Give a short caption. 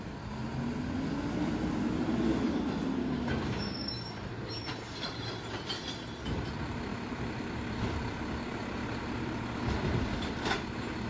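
Mack LEU garbage truck with a McNeilus body running at the curb.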